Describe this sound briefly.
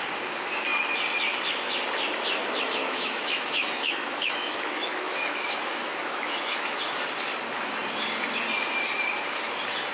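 Steady outdoor insect chorus, with several short trains of rapid high chirps.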